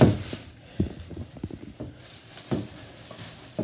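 Food cans being put into a plastic bag: a handful of short, uneven knocks and clunks, the loudest right at the start.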